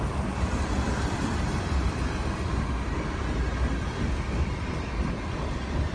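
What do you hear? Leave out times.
A freight train's tank cars rolling past close by: a steady noise of steel wheels running on the rails.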